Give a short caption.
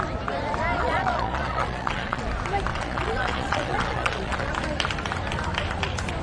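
Murmur of ringside spectators talking.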